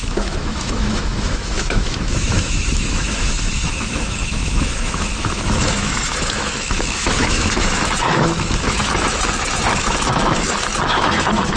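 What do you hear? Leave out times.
Mountain bike ridden along a dirt trail: a steady rumble of tyres over the ground and wind buffeting the microphone, with a few sharp knocks as the bike rattles over bumps.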